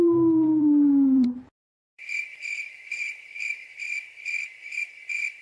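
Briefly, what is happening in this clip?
A wolf howling: one long call that rises quickly.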